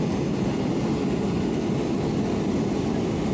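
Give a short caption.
Steady cabin noise of a Boeing 767-300ER on final approach, heard from a window seat over the wing: jet engine and airflow noise, mostly low in pitch and unchanging.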